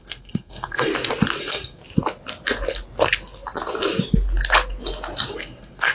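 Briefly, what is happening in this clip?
Close-miked mouth chewing a gummy worm.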